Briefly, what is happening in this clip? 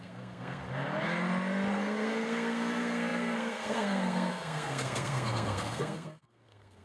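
Rally car engine revving hard and falling away through gear changes, with several quick rising revs in a row.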